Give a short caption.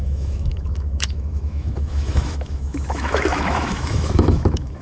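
A steady low rumble from a kayak out on the water, with clicks and handling noise from a baitcasting rod and reel.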